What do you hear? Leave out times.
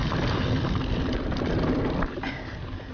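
Specialized Enduro full-suspension mountain bike rolling fast over a dry dirt and gravel trail: steady tyre crunch and rattling of the bike, with wind on the microphone.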